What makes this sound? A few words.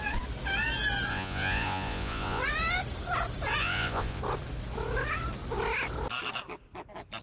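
kitten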